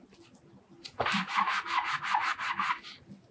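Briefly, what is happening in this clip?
Nike Vapor Grip 3 goalkeeper gloves being handled: the latex foam palm and fingers are bent, pinched and rubbed, giving an irregular string of short rustles, scrapes and sticky clicks.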